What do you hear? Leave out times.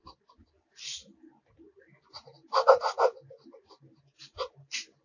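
Fountain pen nib writing on paper.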